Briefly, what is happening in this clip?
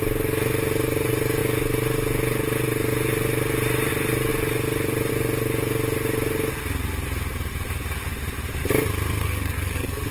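Adventure motorcycle engine running under way on a gravel road, heard from on board. The note shifts several times as the rider changes gear and throttle.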